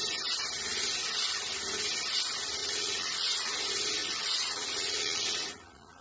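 Glass being ground on a spinning, water-fed flat lap grinding pad: a steady hiss of wet grinding that cuts off abruptly about five and a half seconds in.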